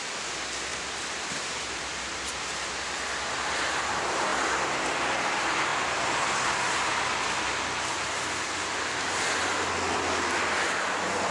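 Steady rushing of a fast mountain creek's rapids, swelling louder about three and a half seconds in.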